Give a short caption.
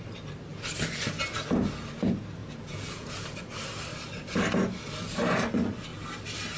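Rusted steel firefighter helmet being scrubbed and wiped, with metallic clinks.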